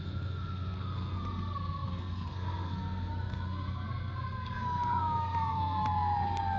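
Emergency-vehicle sirens wailing, two or more at once, their pitch sliding slowly up and down and mostly falling, over a steady low rumble. They grow a little louder about four and a half seconds in.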